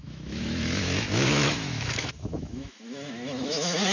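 Dirt bike engine accelerating through a turn: the revs climb, drop back about two seconds in, then climb again as the bike comes closer.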